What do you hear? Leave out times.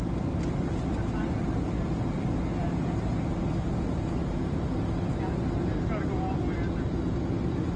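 Steady low roar of a Boeing 737-700 in flight, heard from inside the passenger cabin: airflow and CFM56-7B engine noise, unchanging throughout.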